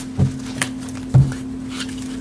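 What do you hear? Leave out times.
A deck of tarot cards being shuffled by hand.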